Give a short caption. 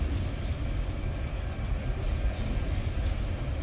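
Freight train wagons rolling past with a steady low rumble.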